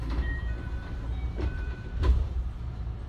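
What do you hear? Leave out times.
JR West 221 series electric multiple unit running along the track with a steady low rumble.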